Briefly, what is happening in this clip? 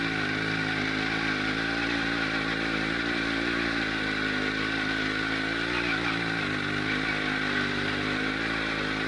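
Two-stroke chainsaw engine of a homemade all-wheel-drive motorcycle running steadily while riding, its pitch rising and dipping slightly with the throttle a few times.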